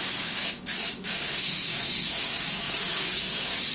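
Aerosol can of cooking spray hissing as it greases a casserole slow-cooker crock: two short bursts, then one long steady spray of about three seconds.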